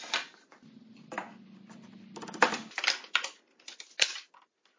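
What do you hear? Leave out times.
Timber beams and braces handled on a workbench: a string of wooden knocks, scrapes and rubs.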